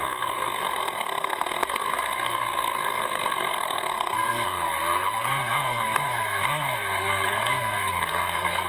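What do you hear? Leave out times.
Motocross bike's engine heard close up from the bike itself, revving up and dropping back again and again as the throttle opens and closes through the turns of a dirt track.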